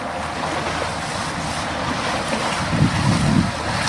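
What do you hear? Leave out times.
Motorboat engine running steadily as a small tour boat crosses the harbour, over water and wind noise.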